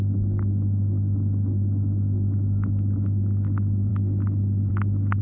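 Steady low hum of aquarium equipment carried through the water to a camera submerged in the tank, with scattered short clicks that come more often in the second half.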